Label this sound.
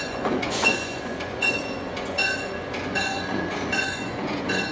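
locomotive bell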